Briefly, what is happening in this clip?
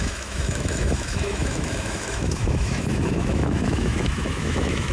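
Wind buffeting the microphone on a moving bicycle, with tyre rumble on asphalt.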